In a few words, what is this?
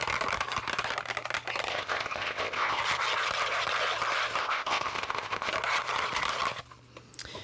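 nails on cardboard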